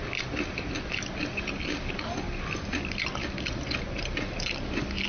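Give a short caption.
Crisp fried fritter of shredded banana and sweet potato being bitten and chewed close by, a run of faint, irregular crunchy crackles.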